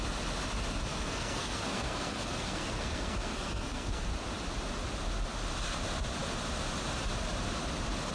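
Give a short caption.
Ocean surf breaking and washing up the beach in a steady wash.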